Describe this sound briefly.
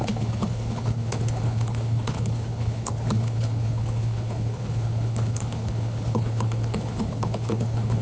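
Typing on a computer keyboard: irregular, quiet key clicks over a steady low electrical hum.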